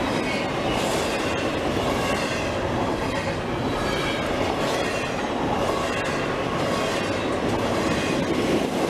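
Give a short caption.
Double-stack container well cars of a CSX freight train rolling past: a steady rumble of steel wheels on rail, with repeated clicks as the wheels pass over rail joints.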